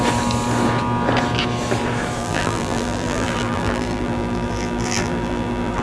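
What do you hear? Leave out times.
A steady electrical buzz with several overtones, and scattered short clicks and rustles over it.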